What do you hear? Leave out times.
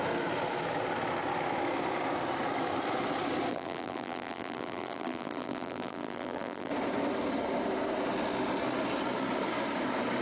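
Royal Navy Merlin HM1 helicopter flying close by: a loud, steady noise of its three turboshaft engines and rotors.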